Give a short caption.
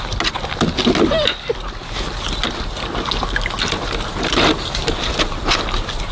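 Weimaraner puppies eating from a metal food pan while standing in a shallow water-filled wading pool: scattered clicks and knocks of muzzles and paws against the metal, with water sloshing around their feet.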